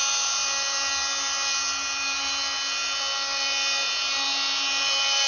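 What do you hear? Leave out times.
Handheld oscillating multi-tool with a triangular sanding pad running against the painted roof edge of a VW bus, lightly scuff-sanding the old paint for primer.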